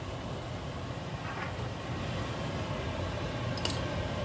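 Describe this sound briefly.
A pot of water at a full boil gives a steady bubbling hiss, with a few sharp metal clinks.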